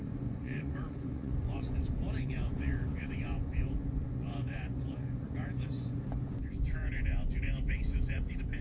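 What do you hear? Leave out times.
A car driving along a road, heard from inside the cabin: a steady low engine and road rumble.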